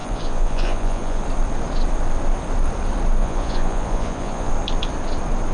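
Steady outdoor ambience: a low rumble under a constant high, insect-like drone, with a few faint ticks scattered through it.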